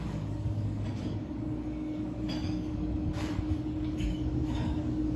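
Café room noise: a steady low drone of machinery with a humming tone, and several light clinks scattered through it.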